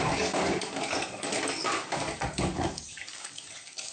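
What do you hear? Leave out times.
Metal pots, bowls and utensils clattering, with repeated knocks and scrapes as kitchenware is handled and moved aside.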